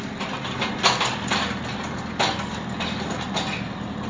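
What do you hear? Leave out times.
Telehandler engine running steadily under sharp crackling and popping from burning straw bales.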